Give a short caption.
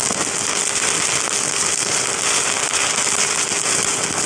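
Stick-welding arc crackling and sizzling steadily as a rod electrode burns along a fillet weld joining a steel wear plate to a tow truck boom, with a faint steady hum beneath.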